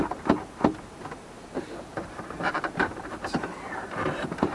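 Irregular clicks, taps and rustling of hands and tools working on plastic car dashboard trim.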